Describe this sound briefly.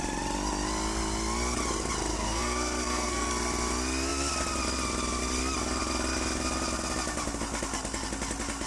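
Trials motorcycle engine running while riding, its revs rising and falling with the throttle.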